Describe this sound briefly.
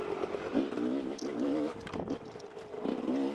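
Husqvarna WR 300 two-stroke single-cylinder dirt bike engine revving up and down as the rider works the throttle on a trail.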